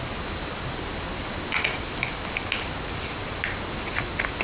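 Light plastic clicks and taps, about eight spread irregularly, as the battery cover is fitted back onto a handheld gas detector's plastic case, over a steady background hiss.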